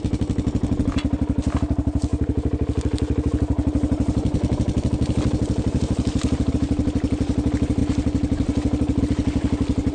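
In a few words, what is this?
motorcycle engine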